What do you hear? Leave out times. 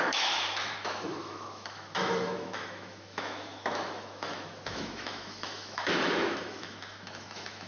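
Table tennis ball hit back and forth with paddles and bouncing on the table in fast rallies: a rapid run of sharp clicks.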